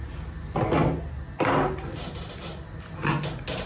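Dull knocks and thumps of a plastic-wrapped mosaic cake log being pressed and tapped against a wooden tabletop to square its sides. About six short knocks come at uneven intervals; the loudest is a little over one and a half seconds in, with a quick cluster of three lighter ones near the end.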